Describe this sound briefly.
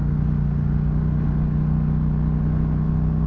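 Yamaha MT-07's parallel-twin engine, fitted with an Akrapovic exhaust, running under steady throttle while ridden, its note dipping briefly a few times as the throttle is eased and picked up again.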